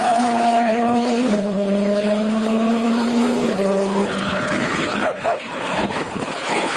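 Rally car engines at high revs as the cars race past on a tarmac stage. The pitch holds steady and steps to a new level about a second in, then gives way to a rougher, more broken engine sound with pitch sweeps in the second half.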